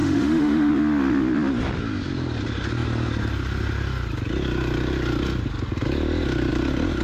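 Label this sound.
dirt bike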